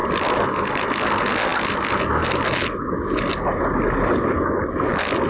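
Bicycle riding noise picked up by a handlebar-mounted camera: a steady rumble of tyres on wet pavement, with small clicks and rattles from the bike.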